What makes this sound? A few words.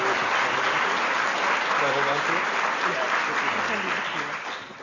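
applause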